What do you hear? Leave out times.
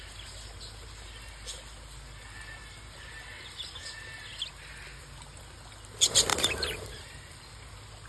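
A flock of budgerigars chattering with many short, high chirps while feeding on scattered seed, over a steady low hum.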